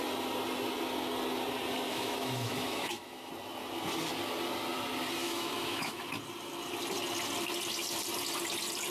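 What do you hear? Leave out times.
Tap water running into a washbasin in a small train washroom, a steady rush with a faint hum beneath it and several sharp clicks.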